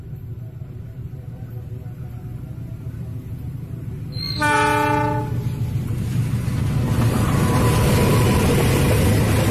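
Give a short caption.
Taksaka passenger train, hauled by a diesel locomotive, approaching with a growing rumble.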